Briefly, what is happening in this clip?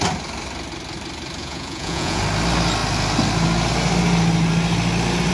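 Sonalika tractor's diesel engine idling with a few short, sharp knocks.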